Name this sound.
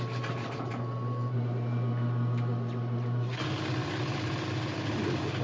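sewing machine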